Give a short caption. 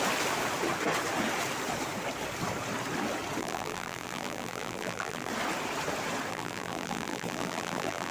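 Small waves washing and splashing over shoreline rocks on a calm sea.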